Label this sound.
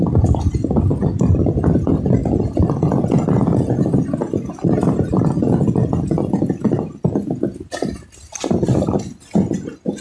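water splashing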